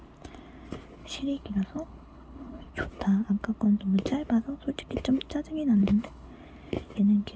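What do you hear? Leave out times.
A punch needle stabbing through embroidery cloth stretched in a hoop, making irregular soft clicks, under a quiet whispering voice.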